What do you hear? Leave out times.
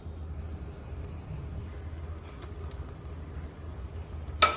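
Cooking sounds in a stainless-steel pot of meat masala.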